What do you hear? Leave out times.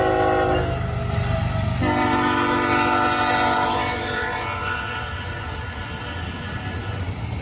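A CSX diesel freight locomotive passing close.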